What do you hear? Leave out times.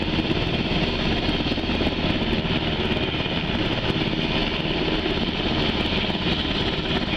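Sikorsky UH-60 Black Hawk helicopter running on the ground with its rotors turning. Its twin turboshaft engines give a steady high whine over the low, rapid beat of the rotor.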